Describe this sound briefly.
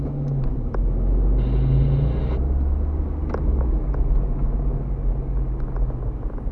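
Car engine and cabin noise heard from inside the car.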